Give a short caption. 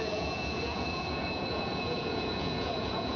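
WDP4D diesel-electric locomotive passing close by, engine running, with a steady high-pitched wheel squeal that drifts slightly lower in pitch.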